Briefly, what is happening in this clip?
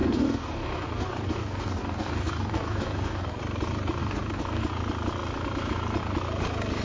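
Dirt bike engine running on the trail.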